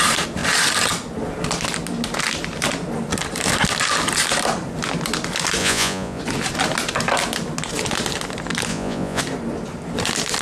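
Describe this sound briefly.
Plastic inner wrapper and cardboard box of Pocky Strawberry crinkling and rustling in irregular bursts as they are handled and opened.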